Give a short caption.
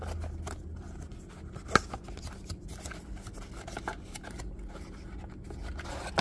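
Cardboard and plastic product packaging being opened and handled on a workbench: scattered small clicks, taps and rustles, with a faint low hum underneath.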